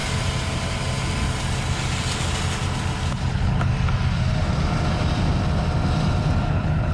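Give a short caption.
Concrete boom pump truck running: a steady diesel engine hum under a hydraulic whine.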